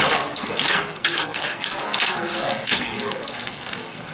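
A person eating rice by hand from a steel plate: wet chewing and lip smacks, with fingers squishing and mixing rice against the plate, in many irregular short clicks and smacks.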